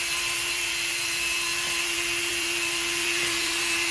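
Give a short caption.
Handheld rotary tool running steadily with a constant whine.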